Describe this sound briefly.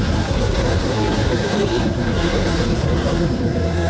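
Austin Seven's small four-cylinder side-valve engine running steadily as the car drives along, with a few short whines that slide up and down in pitch.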